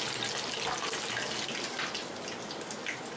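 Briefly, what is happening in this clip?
Deep-frying oil in an iron kadai sizzling steadily with many scattered crackling pops around fried chicken legs. The oil's boiling has settled down, the sign that the chicken is cooked through.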